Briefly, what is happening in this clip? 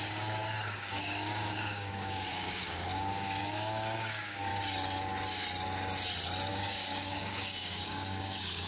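Petrol brush cutter engine running steadily at high revs, its whine wavering up and down with the throttle as it chops dried grass into chaff.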